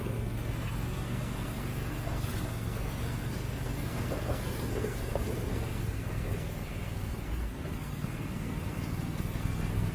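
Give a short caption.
Argo 6x6 amphibious ATV engine running steadily as it drives over rough, muddy ground.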